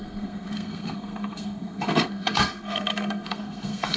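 Sheet-metal lid of a power supply being lifted off and handled: light metallic clicks and rattles, with one sharper knock about two and a half seconds in.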